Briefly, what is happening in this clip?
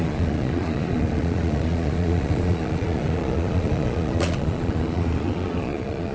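Steady mechanical drone of airport apron machinery.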